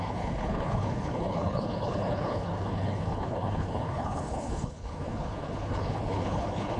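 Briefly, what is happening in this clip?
Shantui crawler bulldozer's diesel engine running steadily under load as the machine pushes a pile of stone and soil with its blade.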